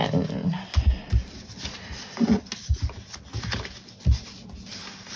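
Light desk handling of a paper planner and stationery: scattered soft knocks and taps with some paper rustling, as pen and stickers are handled.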